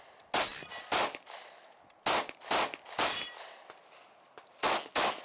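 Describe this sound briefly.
Pistol fired in rapid strings at steel targets, the hit plates ringing with a high ping after the shots. About five strings of two to nine shots.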